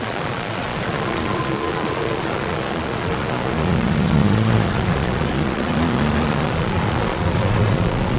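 Steady hiss of heavy rain. Low, held humming tones come in over it about three and a half seconds in.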